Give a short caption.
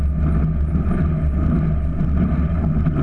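Big-cubic-inch aluminum jet-boat engine running at low speed, a steady low engine note with water wash and some wind on the microphone.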